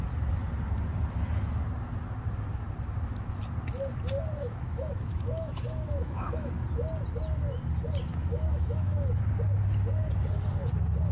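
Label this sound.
insect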